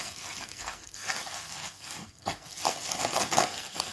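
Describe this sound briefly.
Bubble wrap being handled and pulled apart by hand, crinkling and crackling irregularly.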